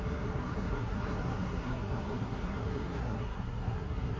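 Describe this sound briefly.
BMW M 1000 R's inline-four with an SC-Project exhaust, riding along and pulling through the revs.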